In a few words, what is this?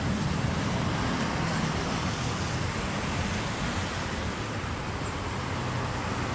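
jet engine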